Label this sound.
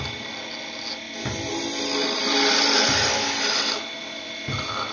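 wood lathe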